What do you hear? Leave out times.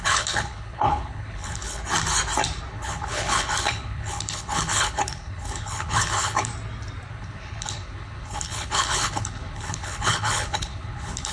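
Cleaver slicing raw meat on a wooden cutting board.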